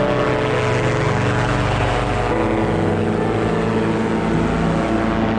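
Powered parachute's engine and propeller running steadily in flight, a continuous drone; the sound turns duller about halfway through.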